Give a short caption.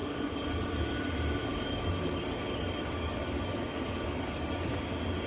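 Steady fan hum from running machinery, holding several even tones throughout, with a few faint light clicks of small metal parts being handled.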